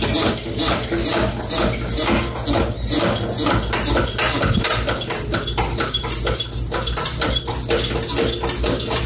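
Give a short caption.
Hydraulic shop press being worked by its hand pump, pressing a new rear axle stub into the backing plate.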